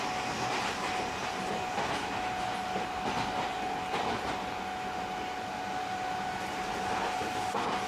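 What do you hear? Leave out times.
Odakyu 8000 series electric train (refurbished, with totally enclosed traction motors) running, heard from on board.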